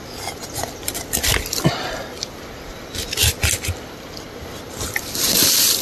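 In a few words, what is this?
knife cutting hide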